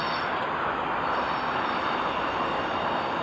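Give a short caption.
Diesel engineering train running slowly across pointwork: a steady rumble of engine and wheels.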